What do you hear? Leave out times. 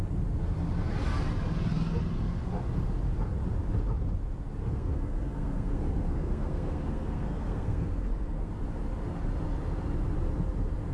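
Car interior while driving through town: steady low engine and road rumble.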